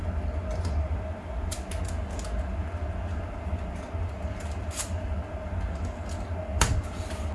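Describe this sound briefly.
Light scattered clicks and rustles of plastic 3D-printer filament and a filament spool being handled.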